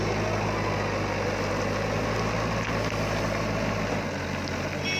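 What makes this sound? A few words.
backhoe loader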